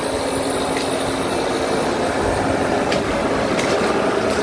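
Steady vehicle noise: a low rumble with a faint steady hum and a few light clicks.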